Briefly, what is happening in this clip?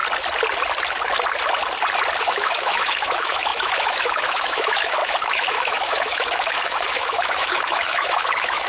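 Small mountain stream running over rocks: a steady, even rush of flowing and splashing water, bright rather than deep, with no change throughout.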